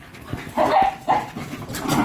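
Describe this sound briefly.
Two Patterdale terriers panting hard as they chase each other, their claws clicking and scrabbling on stone paving slabs.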